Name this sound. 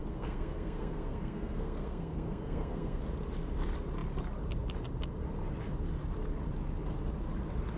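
motor drone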